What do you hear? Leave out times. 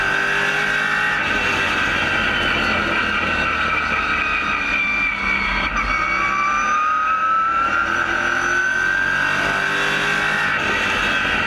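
Race car engine heard from inside the cockpit under racing load.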